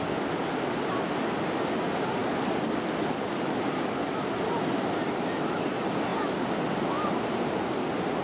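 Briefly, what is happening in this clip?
Ocean surf breaking and washing up a sandy beach: a steady, unbroken rush.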